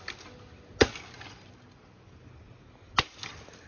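Bolo knife chopping bamboo branches: three sharp chops, one right at the start, one about a second in and one about three seconds in, with a smaller knock just after the first.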